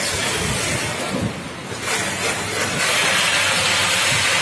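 Steady hissing noise of packaging-line machinery, louder from about three seconds in.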